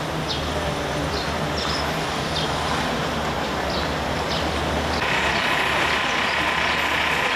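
Outdoor ambience with birds chirping briefly now and then over a low steady hum. About five seconds in, a louder steady hissing drone starts suddenly.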